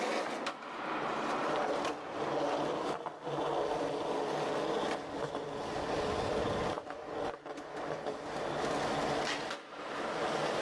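Skateboard wheels rolling on smooth concrete, broken by several sharp clacks as the board is popped, flipped and landed.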